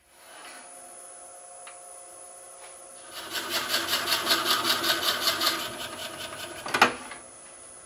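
Wood lathe running with a steady hum and a high whine; from about three seconds in, a drill bit in the tailstock chuck bores into the end of the spinning wooden blank, a louder pulsing cutting noise. It ends in a sharp knock about six and a half seconds in, and the lathe runs on alone.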